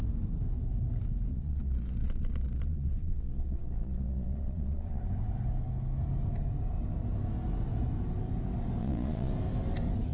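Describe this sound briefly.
Turbocharged 2.0-litre flat-four engine of a 2005 Subaru Legacy, heard from inside the cabin while being driven hard on a race track, with steady road and tyre noise underneath.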